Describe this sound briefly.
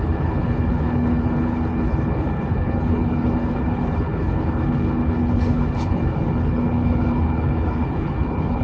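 Airbus A320 cabin noise in flight: a loud, steady jet drone with a slow, regular pulsing in its low hum.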